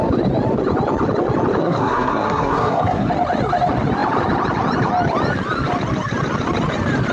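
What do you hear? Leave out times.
Sound rigs of clustered horn loudspeakers blasting against each other at full volume: a dense clash of overlapping siren-like sweeping tones over a heavy, continuous low end.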